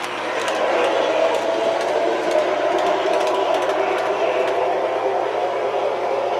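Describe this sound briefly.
Model PCC streetcar (MTH Protosound-3, O gauge) starting off and running on three-rail track.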